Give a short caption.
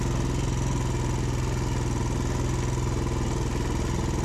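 An ATV (quad) engine running steadily at an even speed, holding one pitch with no revving up or down.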